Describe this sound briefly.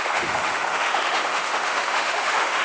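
Audience applauding steadily in a small room, dense clapping throughout, with a few voices calling out over it.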